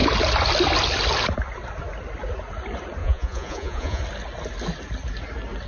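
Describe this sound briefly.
Shallow seawater washing and trickling over shoreline rocks, a steady wash with a couple of low rumbles.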